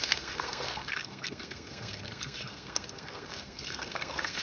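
Shallow muddy water splashing and sloshing as bare hands grab for fish, with scattered short clicks and knocks.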